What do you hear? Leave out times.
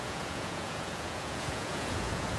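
Rushing floodwater.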